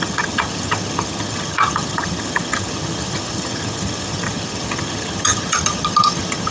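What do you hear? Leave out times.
A metal spatula tool digging into and cracking pressed powder eyeshadow in its plastic compact: irregular sharp clicks and scrapes, some in quick clusters.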